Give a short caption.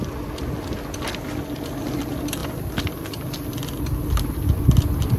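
Outdoor ambience on the move: wind rumbling on the microphone under a steady low hum.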